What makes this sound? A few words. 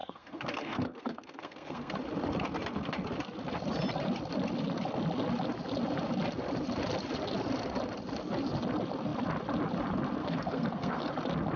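bicycle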